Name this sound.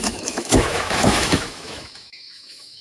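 knocking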